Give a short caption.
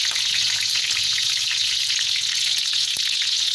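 Chicken leg quarters frying in hot oil in a wok, a loud steady sizzle.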